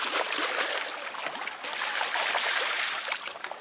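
Shallow water splashing and trickling around people wading in waders, with scattered small clicks and one sharper click near the end.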